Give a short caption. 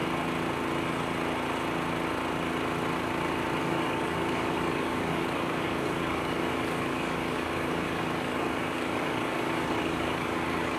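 Front-mounted U-Mount leaf blower on a John Deere 1025R compact tractor running steadily at high speed, its small engine and fan making a constant loud drone as it blows leaves. The tractor's own engine runs underneath.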